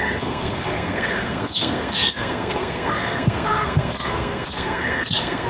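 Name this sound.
sparrow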